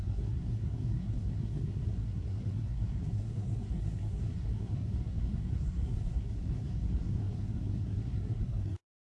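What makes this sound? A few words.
engine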